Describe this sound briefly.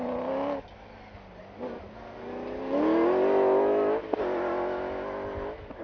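Hill rally car's engine under hard acceleration.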